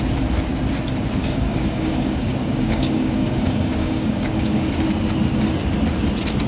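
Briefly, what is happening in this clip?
Shopping cart wheels rolling over a tiled store floor: a steady low rumble with faint rattles, over a steady hum.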